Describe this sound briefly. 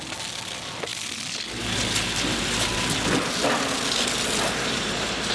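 City street ambience dominated by steady traffic noise, with scattered small knocks and clicks.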